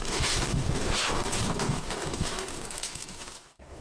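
Footsteps brushing and crunching through woodland undergrowth, with birds calling, the sound fading away toward the end.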